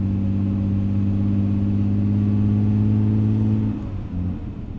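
A car engine running at a steady speed, then easing off about three and a half seconds in, its note dropping and turning uneven.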